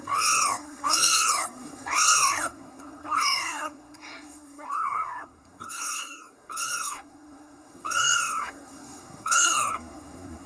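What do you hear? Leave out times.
Eleven-day-old Siamese and Oriental kittens mewing.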